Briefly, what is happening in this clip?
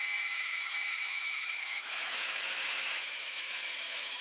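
Bosch angle grinder with a thin cutting disc running continuously and cutting through aluminium plate. Its whine sags in pitch a few times as the disc bites harder, with louder grinding noise each time.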